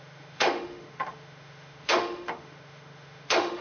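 Hammer striking the upper part of a 2009 Toyota Tacoma's steering knuckle three times, about a second and a half apart, each blow ringing like struck steel. The blows shock the upper ball joint stud loose from its taper in the knuckle.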